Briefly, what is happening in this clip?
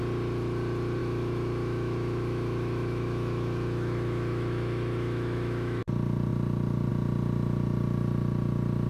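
Hamworthy V250 two-stage marine air compressor running steadily as it builds air pressure.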